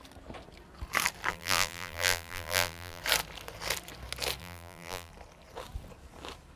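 Crunchy chewing close to the mouth as raw seafood and fresh vegetables are eaten: a fast run of loud crunches for a few seconds, then slower, softer chewing.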